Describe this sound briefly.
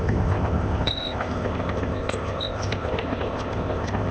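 Heavy diesel engine of construction machinery running steadily with a deep rumble, with scattered clanks over it.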